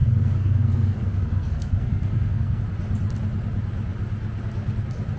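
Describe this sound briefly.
Air from a hand fan buffeting the microphone as it fans a charcoal grill.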